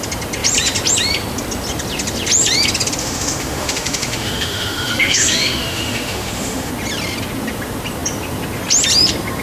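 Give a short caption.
Male bull-headed shrike singing its subsong: a long, rambling run of short, high chirps and quick sweeping notes in irregular clusters.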